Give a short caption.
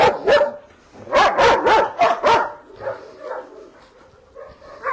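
Kennelled dogs barking repeatedly in loud, overlapping clusters.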